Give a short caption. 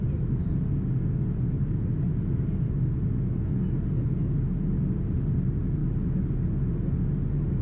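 Steady in-flight cabin noise of a Boeing 787-9 after takeoff: the Rolls-Royce Trent 1000 engines and the airflow make an even, deep rumble that does not change, with a few faint ticks.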